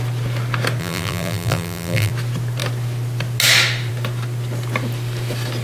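Small plastic clicks and handling noise as a wiring harness connector is plugged into a master power window switch pack, with one sharper click and a brief rustle about three and a half seconds in. A low steady hum runs underneath.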